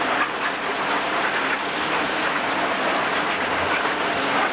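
Concrete batch plant machinery running: the horizontal mixer and its belt conveyor make a steady, even clattering noise with no distinct tone.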